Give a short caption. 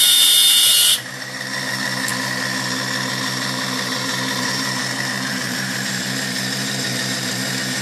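A universal motor rewired as a pulse motor running with a steady electric hum.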